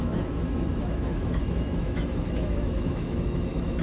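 A steady low rumble of running machinery, with a few faint clicks.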